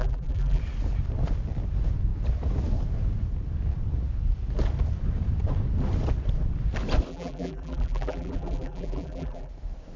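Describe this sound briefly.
Wind rushing over an action camera's microphone as a snowboard runs through deep powder snow, with the board's hiss and crunch through the snow.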